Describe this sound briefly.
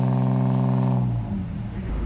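A Jeep Grand Cherokee's engine on a hub dyno runs loud at a steady, held rpm under load.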